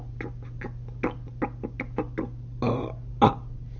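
A person's mouth making a quick, irregular run of about a dozen lip smacks and tongue clicks while tasting a drink, with a short breathy burst and the loudest smack near the end.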